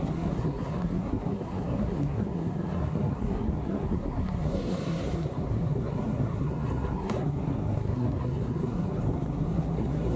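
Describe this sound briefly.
Small motorcycle's engine running at road speed. Its note falls as the bike slows.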